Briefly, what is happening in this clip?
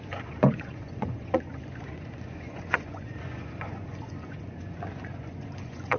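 Gill net being hauled by hand into a small wooden outrigger canoe: scattered light knocks and clicks as the net's floats and sinkers hit the hull.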